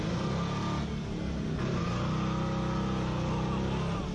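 Twin-turbo LBZ Duramax diesel V8 running under acceleration in a Chevy Nova, heard from inside the cabin.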